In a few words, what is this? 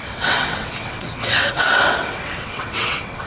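breathing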